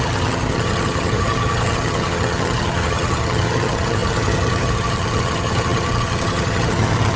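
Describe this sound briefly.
New Holland tractor's diesel engine running steadily as the tractor drives over rough ground, heard from on board.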